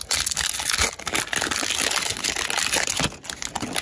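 Shiny foil wrapper of a 2020 Donruss baseball card pack being torn open and crinkled in the hands. There is dense, crackly rustling until about three and a half seconds in, and then it dies down.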